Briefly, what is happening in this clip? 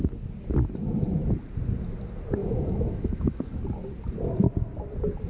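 Underwater sound picked up by an action camera in its housing: a muffled low rumbling of moving water with gurgles and small clicks.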